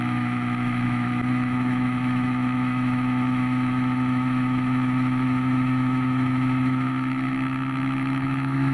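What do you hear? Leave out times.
Yamaha motorcycle engine running steadily at cruising speed, heard from the rider's seat.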